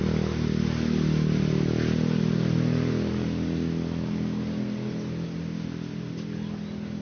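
A small engine running at a steady pitch, growing loudest about two seconds in and then slowly fading away.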